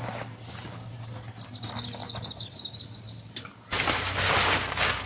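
A small bird singing a fast, high twittering run of chirps for about three seconds, dropping slightly in pitch. It cuts off abruptly and is followed by a rustling, scuffing noise.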